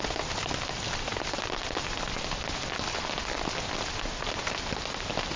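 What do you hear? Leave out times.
Rain falling on the tent fabric: many irregular drop ticks over a steady hiss.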